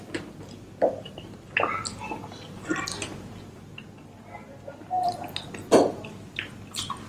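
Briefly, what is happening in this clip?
Close-miked chewing of a mouthful of chow mein noodles.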